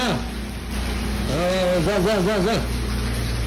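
A voice singing short phrases with a quick, regular waver in pitch, over a steady low hum.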